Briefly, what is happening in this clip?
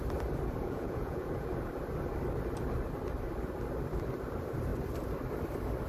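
Steady low rumble of road and engine noise inside a moving car's cabin.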